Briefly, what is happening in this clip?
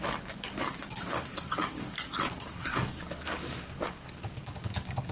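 A person chewing close to the microphone, with irregular crisp crunches of raw napa cabbage and other leafy vegetables eaten with fermented fish.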